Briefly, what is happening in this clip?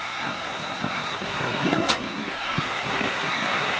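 1997 International dump truck's diesel engine running steadily at idle, with a couple of short hisses, some brief clunks and one sharp click.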